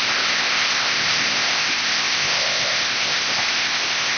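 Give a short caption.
Waterfall: several streams of water falling down a rock face and splashing into the pool below, a loud, steady rushing hiss.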